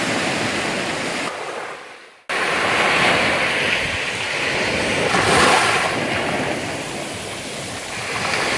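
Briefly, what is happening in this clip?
Small waves breaking and washing up a sandy beach.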